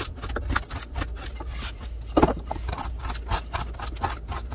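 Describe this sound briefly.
Hand carving gouge cutting along a pine 2x4 board in repeated scraping strokes, with many irregular sharp clicks as wood chips break off and land.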